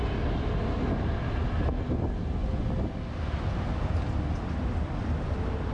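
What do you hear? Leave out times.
Wind buffeting the microphone over a steady rumble of waterfront traffic.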